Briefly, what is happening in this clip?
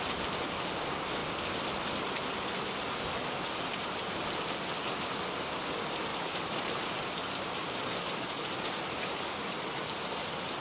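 Steady patter of rain, played as a background ambience track.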